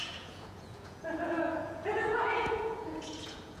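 A person's voice, drawn out, about a second in and lasting nearly two seconds, with the soft footfalls of a walking horse on arena footing beneath it.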